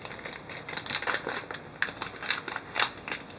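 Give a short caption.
A foil hockey-card pack wrapper crinkling and crackling as it is handled and opened: a run of irregular small crackles.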